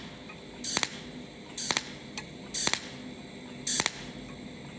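Cold welding machine firing one pulse per weld spot on 1.0 mm aluminium tube with filler wire, about once a second. Six short, sharp hissing zaps in all, over a faint steady hum.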